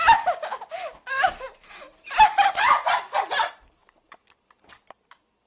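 High-pitched laughter in two long fits with a short break between them, followed by a few faint clicks near the end.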